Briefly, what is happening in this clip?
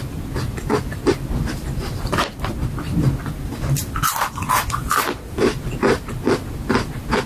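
Close-up crunching and chewing of dried fruit and vegetable chips: four spells of rapid crisp crunches as fresh pieces are bitten, with quieter chewing between them.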